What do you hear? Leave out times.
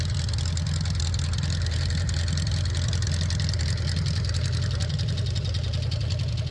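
Volkswagen Beetle's air-cooled flat-four engine idling steadily, a loud even low running sound that holds the same throughout.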